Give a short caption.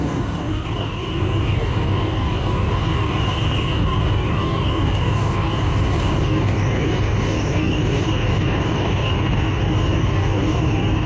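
MÁV Class V43 electric locomotives and passenger coaches rolling slowly through the station: a steady hum of the locomotive's motors and blowers over wheel-on-rail noise.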